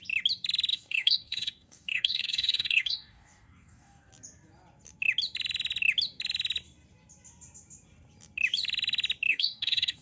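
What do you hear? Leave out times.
A caged female prenjak singing in bursts of rapid, sharp, high chirps.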